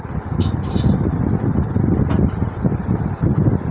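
Wind buffeting the microphone: a loud, uneven low rumble, with a few short crackles.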